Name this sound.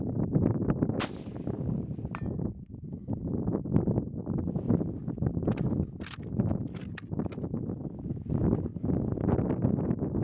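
rifle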